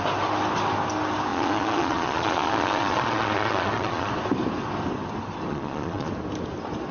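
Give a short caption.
Heavy demolition machinery's diesel engine running steadily, with a few sharp knocks heard now and then.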